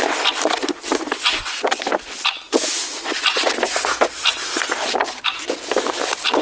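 Paper rustling and books being handled on a wooden shelf: many short, irregular crackles and light knocks as pages and volumes are shifted and leafed through.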